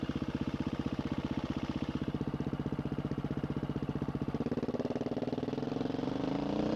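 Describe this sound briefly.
KTM EXC enduro motorcycle's single-cylinder engine pulling up a loose gravel climb.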